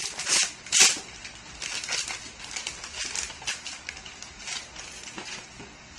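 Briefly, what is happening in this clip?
A gift bag being torn open and crumpled by hand.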